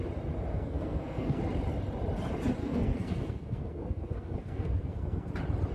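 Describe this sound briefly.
Freight train of container wagons rolling past close by: a steady rumble of steel wheels on the rails.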